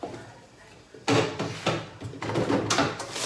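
Groceries being put away in a refrigerator: a sharp knock about a second in, then rustling and clatter as items are set on the shelves.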